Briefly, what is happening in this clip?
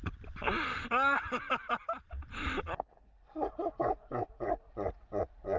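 A person laughing hard in rapid bursts.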